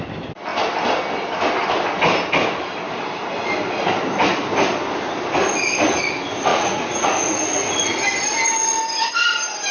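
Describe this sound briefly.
E353 series limited express train running past the platform at close range.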